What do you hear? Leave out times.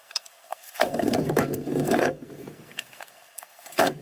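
Split firewood logs knocking and clattering together as they are handled and set down in a stack, in several bursts.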